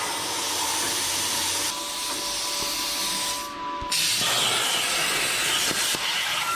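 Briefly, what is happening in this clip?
Plasma torch of a CrossFire Pro CNC plasma table cutting 1/8-inch steel plate: a steady hiss.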